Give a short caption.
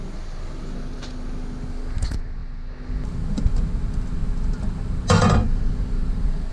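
Paper envelope handled and fed into the pull-out slot of a metal fee drop box.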